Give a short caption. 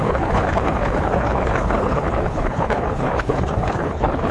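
Wind rushing over the microphone of a Royal Enfield motorcycle at cruising speed on the open road, with the bike's engine running underneath.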